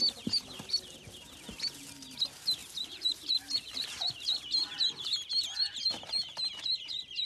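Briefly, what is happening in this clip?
Many ducklings peeping at once: a dense, unbroken chorus of quick, high peeps.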